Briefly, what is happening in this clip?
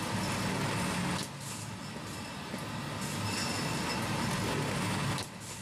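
Baumer wrap-around case packer running: a dense mechanical clatter of chains, conveyors and folding gear.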